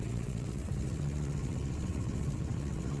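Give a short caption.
Boat engine running steadily at low speed, a low even hum with a fast pulsing beat.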